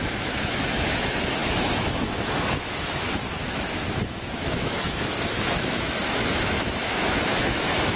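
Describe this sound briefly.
Strong wind buffeting the microphone in gusts over the steady rush of breaking surf.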